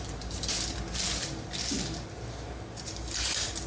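Rustling and handling of paper and packaging from a phone's box: a handful of short crinkly rustles, the loudest about three and a half seconds in.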